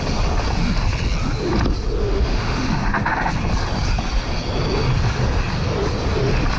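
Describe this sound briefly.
Propain Tyee full-suspension mountain bike ridden fast down a dirt trail, heard from an on-board camera: steady wind noise on the microphone, tyres rolling on dirt, and the chain and frame rattling and knocking over bumps.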